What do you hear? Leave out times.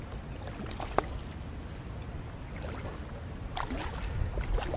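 Shallow water lapping around a wading angler.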